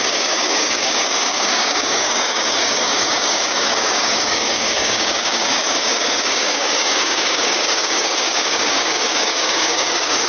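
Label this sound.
rain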